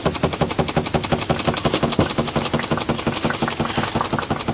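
A machine running with a rapid, even knocking over a low hum.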